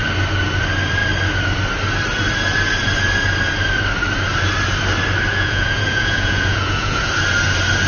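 Tiny whoop micro drone's motors and propellers whining steadily in flight, the pitch rising and falling a little as the throttle changes, with swells in loudness about two and a half seconds in and again near the end.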